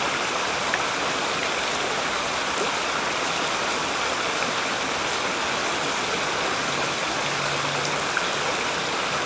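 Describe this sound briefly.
Creek water running steadily over a shallow riffle.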